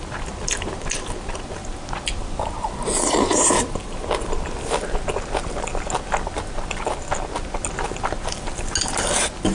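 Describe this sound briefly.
Close-miked chewing of a mouthful of braised kimchi and rice: wet mouth clicks and smacking.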